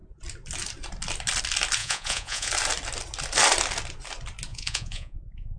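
Silvery foil wrapper of a Bowman Draft baseball card pack crinkling and being torn open: a dense crackle of many fine clicks lasting about five seconds, loudest shortly before it stops.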